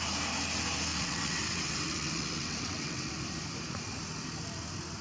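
Steady rushing background noise with a low hum underneath, slowly fading; a single sharp click near the end.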